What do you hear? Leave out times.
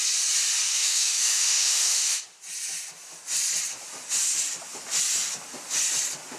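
DR class 52 2-10-0 steam locomotive 52 1360-8 working a train, its exhaust beating in a rhythmic chuff that grows louder as it approaches, with steam hissing around the cylinders.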